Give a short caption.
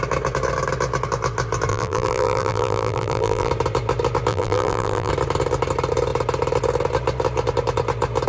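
Nissan 40 hp two-stroke outboard motor running out of the water on a garden-hose supply.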